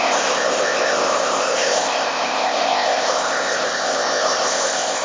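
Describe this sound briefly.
Keratin Complex heat therapy hair dryer blowing steadily.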